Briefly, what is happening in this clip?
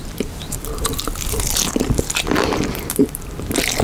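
A person chewing food close to the microphone: a dense stream of small sharp clicks and smacks from the mouth.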